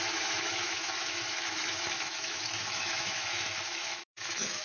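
Cut okra sizzling hard in hot oil with whole cumin seeds in a kadai, a steady loud frying hiss right after the okra went in. It cuts out for a moment a little past four seconds in, then resumes.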